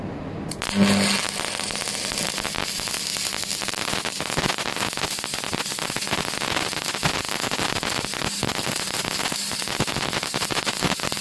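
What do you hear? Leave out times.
Stick (arc) welding with 6013 rods: the arc crackles and hisses steadily.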